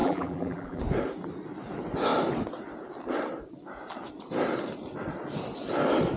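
Skis scraping and carving across packed snow through a series of turns, the noise swelling with each turn about every second or so and easing briefly in the middle.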